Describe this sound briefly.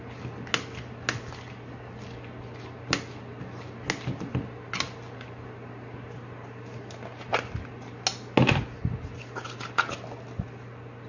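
A plastic spoon clicking and scraping against a bowl while slime is stirred.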